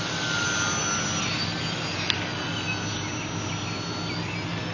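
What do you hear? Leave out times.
Flatout Cap 580 radio-controlled model airplane flying overhead: a steady high whine from its motor and propeller.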